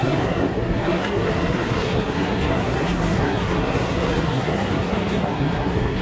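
Subway train pulling into an underground station: a steady loud rumble and rattle of steel wheels on the rails as the cars roll past, slowing to a stop.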